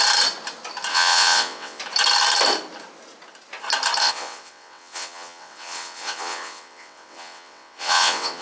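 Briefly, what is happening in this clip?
Manual chain hoist worked by hand, lowering a car body onto its frame.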